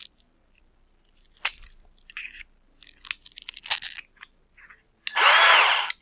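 Light clicks and taps of small parts being handled, then near the end a Hyper Tough cordless drill's motor runs for about a second, its whine rising and falling, and starts again at the very end.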